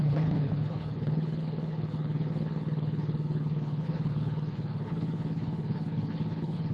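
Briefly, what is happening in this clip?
Small petrol water-pump engine running through a Pro Liner racing motorcycle muffler, with a loud, pulsing exhaust note.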